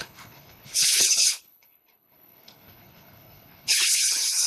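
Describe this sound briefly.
Pressurised gas hissing hard in two bursts.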